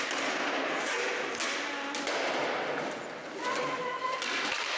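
Skateboard on flat concrete: urethane wheels rolling with a steady rumble, broken by sharp wooden clacks as the tail pops and the board lands, about nine in all, each with a short echo off the hard walls.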